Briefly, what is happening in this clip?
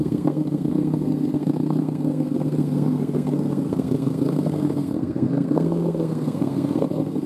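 Lamborghini Diablo SE30 Jota's 5.7-litre V12 running loudly at idle through its open exhaust.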